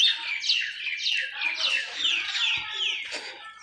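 A bird singing a run of short, falling high notes, about three a second, fading out near the end.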